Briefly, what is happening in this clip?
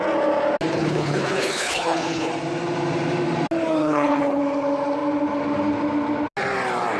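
High-performance cars passing at speed down a race track's straight, one after another, each engine's pitch dropping as it goes by. Several pass in quick succession.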